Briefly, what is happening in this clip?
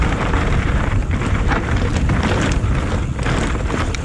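Mountain bike riding down rocky singletrack, heard from a helmet-mounted camera: a steady rush of wind on the microphone, with the tyres crunching over gravel and loose rock and the bike rattling over many small bumps.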